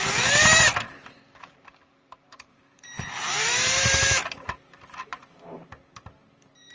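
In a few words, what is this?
power drill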